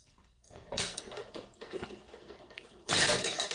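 Metal hook and pliers clicking and scraping under a hard pull on a hanging scale. About three seconds in there is a loud sudden clatter as the hook bends and gives way under the load.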